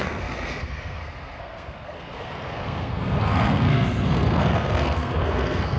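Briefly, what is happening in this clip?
Single-engine F-16 Fighting Falcon jet passing low.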